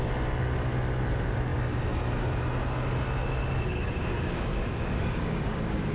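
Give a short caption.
Scooter engine running under way, its pitch rising and falling a few times as the throttle changes, over a steady rush of wind and road noise.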